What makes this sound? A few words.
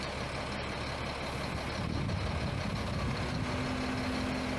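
dump truck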